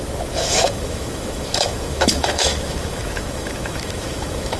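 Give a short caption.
Sharp mechanical clicks and snaps from an airsoft rifle being handled and aimed.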